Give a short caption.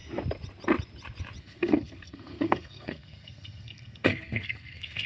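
A dog eating rice from a plastic plate, with scattered clicks of its mouth against the food and plate.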